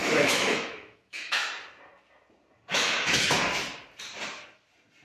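Metal shower-door frame trim being pulled loose from the wall: noisy scrapes and rattles in bursts. The longest come at the start and about two and a half seconds in.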